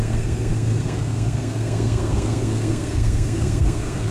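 Bicycle tyres rolling over a sandy dirt trail, heard as a steady low rumble through the bike-mounted camera.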